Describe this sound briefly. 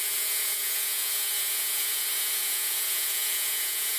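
Belt grinder running steadily, its abrasive belt grinding the bevels on a steel push-dagger blade held in a clamp jig against the platen.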